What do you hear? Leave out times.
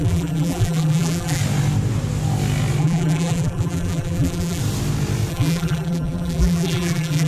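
Steady drone of workshop machinery running, a low hum that holds one pitch at an even level.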